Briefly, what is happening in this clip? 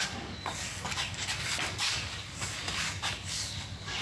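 Scattered short bird chirps, a few falling in pitch, among light clicks and knocks over a steady low hum.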